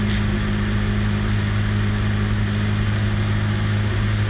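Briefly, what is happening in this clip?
Light biplane's piston engine and propeller droning steadily in cruise, heard with the rush of the slipstream over the wing-mounted camera.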